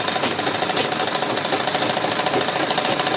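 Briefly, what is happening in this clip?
Sewing machine running steadily, stitching a decorative seam round and round in curves.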